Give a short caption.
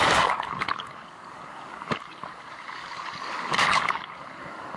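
Water sloshing and gurgling around a camera held in the sea, with three loud surges.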